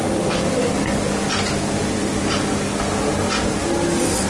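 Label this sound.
marker pen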